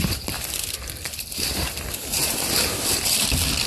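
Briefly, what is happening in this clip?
Dry leaf litter, twigs and brush rustling and crunching in short, irregular crackles as someone moves through the forest floor and reaches down to pick a morel mushroom.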